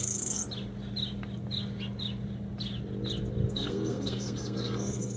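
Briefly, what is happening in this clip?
A small songbird chirping.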